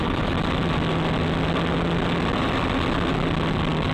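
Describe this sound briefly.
Model airplane's motor and propeller running steadily in flight, heard very loud and close through the onboard camera: a steady high whine that drifts slightly in pitch over a rushing noise.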